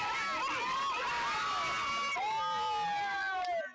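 A group of children cheering and shouting together, many voices overlapping, with one long drawn-out call in the second half that falls slightly in pitch.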